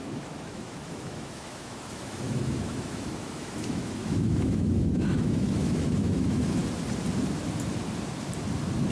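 Distant thunder rumbling low. A swell builds about four seconds in and slowly dies away.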